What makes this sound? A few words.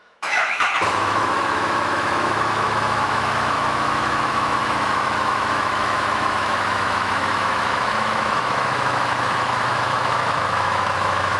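motorcycle engine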